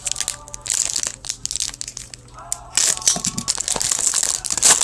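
A foil hockey-card pack wrapper crinkling and tearing in the hands as it is ripped open and the cards are pulled out. The crackling comes in two bursts, the second and louder one about three seconds in.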